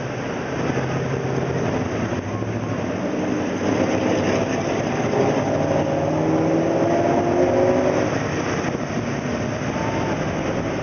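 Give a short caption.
Steady rumble of car engines in slow, stop-and-go cruise traffic, with cars moving close alongside.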